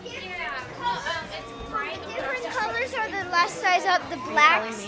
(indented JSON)
{
  "title": "neoscenes: Into The Wind shop",
  "date": "2011-09-09 19:20:00",
  "latitude": "40.02",
  "longitude": "-105.28",
  "altitude": "1630",
  "timezone": "America/Denver"
}